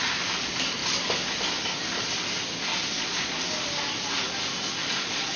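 Steady faint background hiss with a few faint clicks about half a second in.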